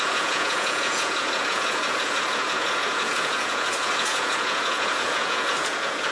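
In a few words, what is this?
metal lathe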